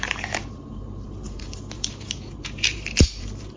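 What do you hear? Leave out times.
Clicks and small metallic rattles of a Bersa Thunder 9 Pro CO2 airsoft pistol being handled.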